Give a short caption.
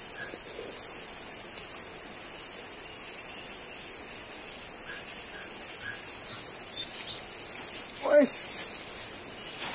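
Steady, high-pitched drone of insects chorusing in riverside forest, unbroken throughout.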